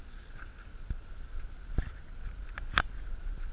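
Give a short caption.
BMX bike riding on concrete skatepark ramps.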